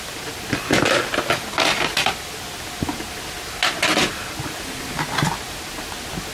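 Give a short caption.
Clear plastic VHS clamshell case being opened and a videocassette handled and set down: a series of sharp plastic clicks and clacks.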